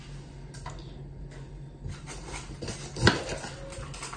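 Kitchen knife cutting through a red bell pepper on a plastic cutting board, with small crunching and scraping sounds and one sharp knock of the blade striking the board a little over three seconds in.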